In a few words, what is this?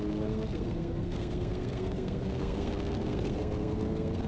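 motorcycle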